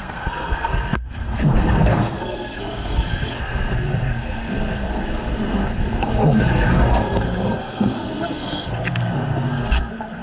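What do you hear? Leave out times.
Underwater sound of a diver breathing through air gear.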